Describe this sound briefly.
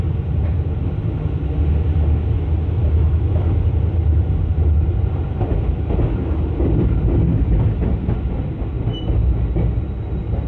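ICF passenger coach's wheels running on the track as the train pulls out of the station, heard from inside the coach.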